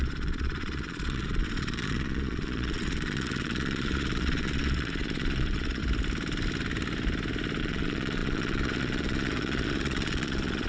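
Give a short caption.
Single-cylinder Kubota ZT155 diesel engines of two-wheel walking tractors running steadily under load, with a knocking diesel chug as they haul trailers of rice sacks through mud.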